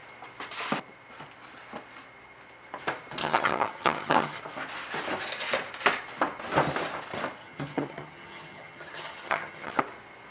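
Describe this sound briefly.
Stiff paper shopping bag rustling and crinkling as a white cardboard box is pulled out of it and laid on a desk, with short sharp crackles and light knocks from the box and bag handles.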